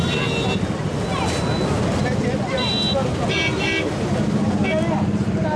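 Crowd chatter and traffic noise, with vehicle horns giving about five short toots.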